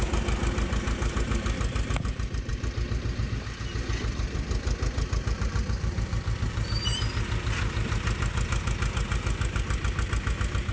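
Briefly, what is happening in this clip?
Vladimirec T-25 tractor's two-cylinder air-cooled diesel running at working speed with an even, pulsing beat while it pulls a seedbed combinator.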